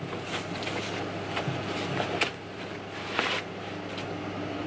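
Scattered rustles and light knocks from hands rummaging in a cardboard box packed with foam, lifting out parts, over a steady low hum.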